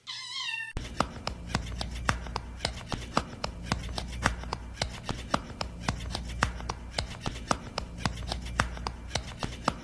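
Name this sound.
cat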